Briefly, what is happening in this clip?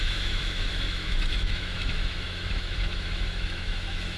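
Honda Dio scooter's engine running on the move, with wind on the microphone.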